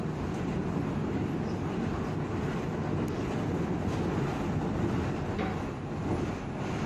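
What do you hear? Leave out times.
Inside an R142 subway car on the move: the train's wheels on the rails make a loud, steady rumble.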